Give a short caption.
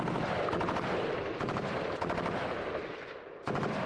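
FN Minimi 5.56 mm light machine guns firing long bursts of automatic fire, with a few brief pauses between bursts.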